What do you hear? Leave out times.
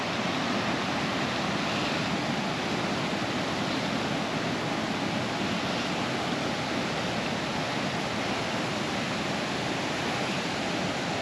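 Creek water rushing over rocky cascades and a small waterfall.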